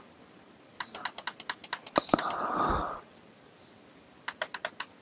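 Light, quick clicking at a computer: a run of about a dozen clicks about a second in, a short soft noise, then four or five more clicks near the end, over near silence.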